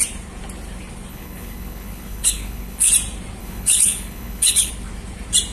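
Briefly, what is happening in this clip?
A baby bird giving short, high-pitched begging chirps with its beak gaping for food, about ten in all, several in quick pairs.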